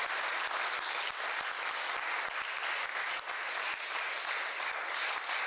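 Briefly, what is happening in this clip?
Audience applauding.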